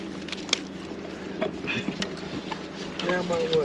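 Steady low hum with scattered sharp clicks and knocks inside a fishing boat, and a brief voice near the end.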